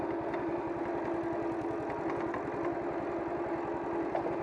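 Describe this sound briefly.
Minitractor engine running steadily under load as it tows a homemade drag over rough ground.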